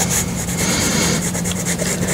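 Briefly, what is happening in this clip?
Golden yellow colored pencil scratching faintly on sketchbook paper in short, light shading strokes, over a faint steady low hum.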